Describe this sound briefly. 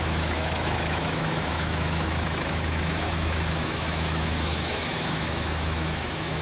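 OH-58D Kiowa Warrior helicopter running close by, with a steady low rotor beat under a wide rushing noise and a thin high turbine whine, as one hovers just above the ground to land.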